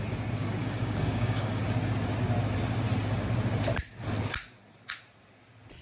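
Steady low hum and hiss of shop background noise, then three sharp clicks over about a second as the hum drops away to near silence.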